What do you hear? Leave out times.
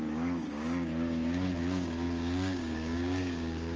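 Radio-controlled model airplane engines buzzing in flight, the pitch rising and falling with throttle and passes.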